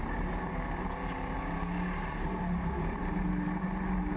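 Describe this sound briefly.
Land Rover V8 safari racer's engine running hard under load across rough ground, heard from inside the car, its revs rising and falling again and again with throttle and gear changes.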